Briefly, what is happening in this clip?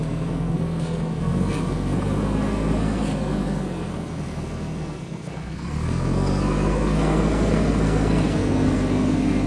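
JCB backhoe loader's diesel engine running as the machine drives over a rough dirt road, its note rising and falling with the throttle.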